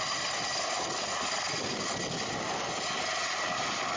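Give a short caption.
Military transport helicopter hovering.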